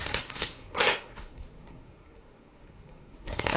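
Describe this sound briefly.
Deck of oracle cards being shuffled by hand, in about six short bursts with pauses between.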